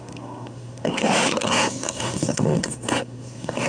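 Handling noise from a handheld phone: a short knock at the start, then about a second in a scraping rustle lasting under a second, followed by scattered faint clicks and rubbing as the phone is moved.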